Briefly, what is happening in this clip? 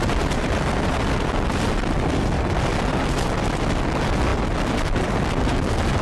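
Loud, steady wind buffeting the microphone over the running rumble of the Chitra Express passenger train at speed, heard from a phone held out of a coach window.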